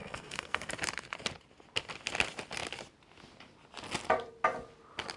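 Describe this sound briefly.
A small packet holding the toy's roof-cannon parts being opened by hand: packaging crinkling and tearing.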